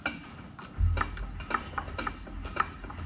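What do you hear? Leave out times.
Mill-drill's x-axis table being wound by hand.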